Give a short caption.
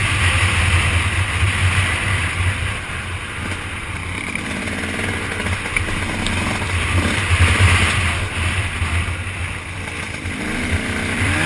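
Off-road dirt bike engine running under a steady low rumble.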